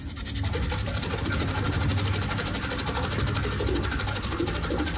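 Water rushing through an irrigation diaphragm solenoid valve and its PVC pipe just after the timer opens the valve: a steady hiss with a fast, even fluttering pulse that starts about half a second in.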